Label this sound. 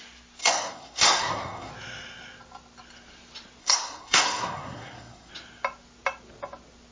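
center punch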